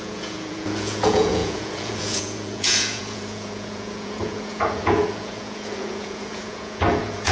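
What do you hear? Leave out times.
A hammer tapping wrought-iron balusters down into their holes in the stair bullnose: about fifteen sharp strikes at uneven spacing.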